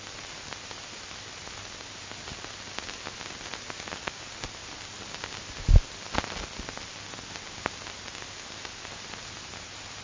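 Old newsreel soundtrack with no commentary: a steady film hiss and low hum, scattered crackles and clicks, and one loud pop about five and a half seconds in.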